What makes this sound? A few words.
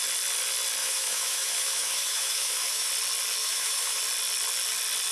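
power tool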